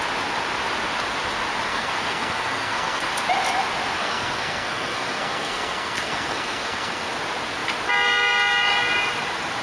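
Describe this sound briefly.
Steady city street noise.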